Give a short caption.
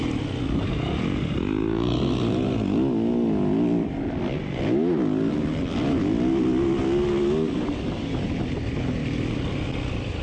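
65cc two-stroke youth dirt bike engines revving hard, their pitch rising and falling again and again as they accelerate and back off.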